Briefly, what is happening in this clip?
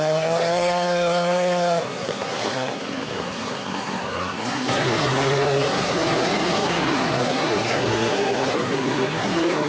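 Several demolition derby cars' engines revving hard over and over, their pitch rising and falling, over a steady haze of engine and tyre noise.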